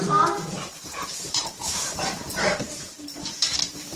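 Two dogs play-fighting on a bed: a short whining call at the start, then scuffling on the bedding and a faint low growl near the end.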